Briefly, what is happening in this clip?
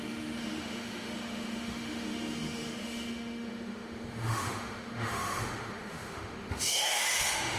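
AXA VARIO vertical machining center running inside its enclosure, a steady hum with a constant tone as the spindle works in a haze of coolant.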